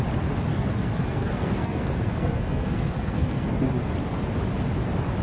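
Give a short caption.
Fast, churning water rushing through a spillway inlet, with wind buffeting the microphone; a steady, even rush that does not change.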